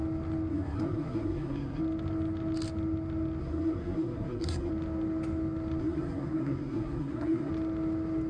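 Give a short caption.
Cabin noise of a Boeing 777-200 airliner decelerating on the runway after touchdown: a loud, steady low rumble from the wheels and engines.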